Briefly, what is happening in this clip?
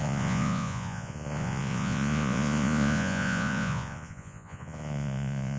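Small underbone motorcycle engine revving hard in repeated surges, pitch rising and falling, as the bike is forced through deep peat mud with the rider paddling with his feet.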